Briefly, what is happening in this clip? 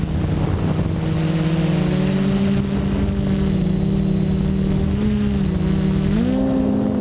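Quadcopter's electric motors and propellers humming in flight, heard from the GoPro on board: several close tones whose pitch shifts as the throttle changes.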